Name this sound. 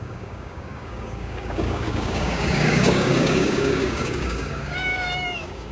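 cat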